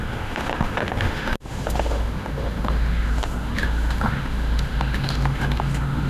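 A toddler chewing a crunchy snack close to a clip-on microphone: a quick run of sharp crunches and clicks. It breaks off abruptly about one and a half seconds in, after which sparser crunches sit over a low steady hum.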